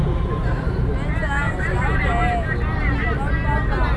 Qingdao E. Rd., Taipei City - Protest
Walking through the site in protest, People and students occupied the Legislature
Binaural recordings